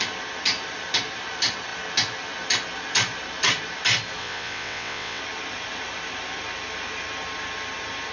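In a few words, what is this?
hammer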